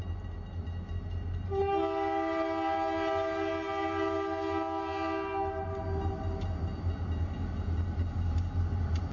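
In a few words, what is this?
diesel locomotive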